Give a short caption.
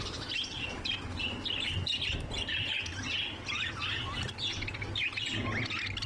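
A flock of budgerigars in a breeding aviary chattering, warbling and chirping continuously, many birds at once; this is the breeding-room chatter that sets pet budgies into breeding condition.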